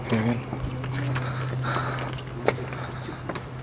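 Night insects chirring steadily, over a steady low hum, with a few footsteps and rustles from people walking slowly along a forest path.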